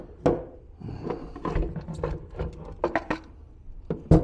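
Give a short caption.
A LiFePO4 battery's cell pack being forced out of its tight-fitting plastic case: irregular scraping and rubbing of plastic against plastic, broken by many small knocks.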